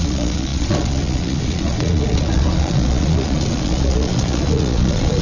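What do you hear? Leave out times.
Steaks sizzling steadily on a gas grill, a constant hiss of fat and juices on the hot grates.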